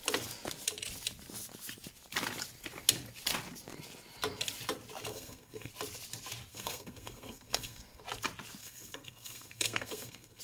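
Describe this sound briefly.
Water draining out of an Alpha Intec 2 boiler through a hose on its plastic drain-off.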